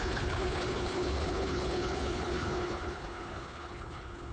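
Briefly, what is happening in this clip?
Freight train of hopper wagons rolling past.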